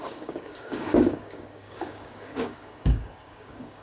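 A few soft knocks and thumps from handling a spring air rifle as it is raised into aim, the sharpest about a second in and a low thump about three seconds in.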